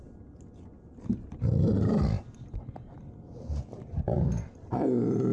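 A dog lying on its back vocalizing while its belly is rubbed, the playful 'talking back' kind of dog noise: one loud drawn-out call about one and a half seconds in and two more close together near the end, with softer ones between.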